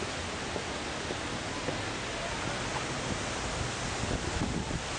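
Steady, loud rush of water falling in a fountain, with a few low bumps about four and a half seconds in.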